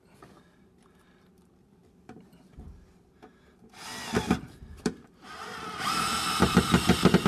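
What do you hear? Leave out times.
Bosch cordless drill driver driving screws to fix small steel L brackets to a plywood panel. It runs in a few short bursts.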